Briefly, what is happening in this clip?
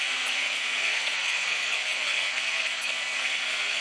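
Agaro Marvel hand blender's motor running steadily in its chopper bowl attachment, chopping onions and tomatoes down to a fine pulp.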